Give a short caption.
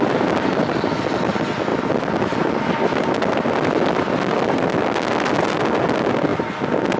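A coal train's hopper cars and rear diesel locomotive rolling away over the yard switches: steel wheels clattering and clicking over rail joints, with wind noise on the microphone.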